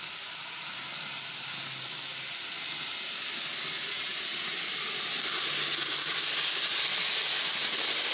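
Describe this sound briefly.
N-gauge Kintetsu model trains running on TOMIX canted track: a steady rolling hiss of the small wheels on the rails with a low hum underneath.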